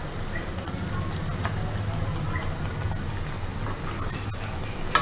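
Potato and black-chickpea tikkis shallow frying in oil, a faint steady sizzle and bubbling. About five seconds in, a brief clatter of the slotted spatula against the metal pan as the tikkis are turned.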